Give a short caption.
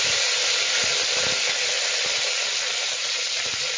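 Fresh curry leaves and dried red chillies sizzling in hot oil with fried mustard seeds, the tempering (tadka) for rasam: a loud, even hiss that slowly fades.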